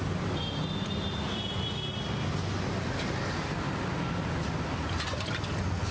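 Steady rumble of street traffic, with a few faint ticks and brief high tones over it.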